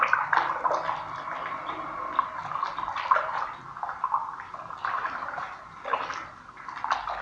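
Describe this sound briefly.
Bare hand stirring and squelching a thin wet acrylic screeding putty mix in a plastic bucket: a continuous, irregular sloshing with small wet splashes and clicks.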